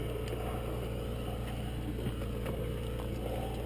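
A steady low mechanical drone, like a motor running without change, with a few faint clicks and knocks over it.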